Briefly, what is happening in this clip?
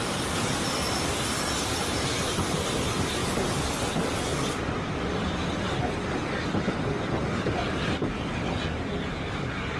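A heritage railway passenger coach under way, heard from on board.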